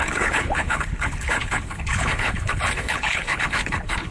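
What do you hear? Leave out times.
Wind buffeting the microphone and water slapping against a small outrigger boat's hull, with irregular clicks and knocks throughout.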